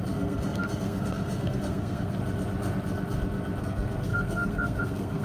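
Nokia N70 keypad tones: short, high beeps as its navigation key is pressed, one about half a second in and a quick run of five near the end, over a steady low hum.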